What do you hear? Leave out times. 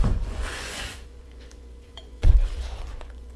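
Foam-wrapped glass bottles being handled and laid down on a table: a few dull thuds.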